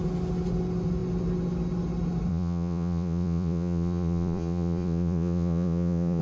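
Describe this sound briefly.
Boeing 717-200's rear-mounted Rolls-Royce BR715 turbofans heard from the cabin close to the engine, running at taxi power.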